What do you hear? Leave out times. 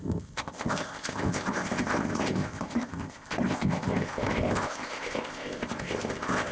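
Live blue crabs clattering and scratching against each other and the plastic walls of an ice chest as they are shaken out of a dip net.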